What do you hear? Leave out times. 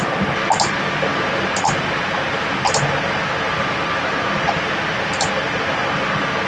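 Computer mouse button clicking.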